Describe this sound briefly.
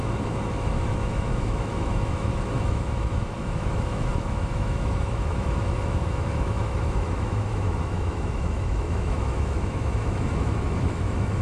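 Yamaha YZF-R6S inline-four engine running at steady cruising revs under way, over heavy wind rumble on the microphone.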